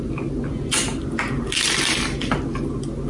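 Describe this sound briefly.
Hard-shell taco being bitten and chewed close to the microphone: scattered crunches and mouth clicks.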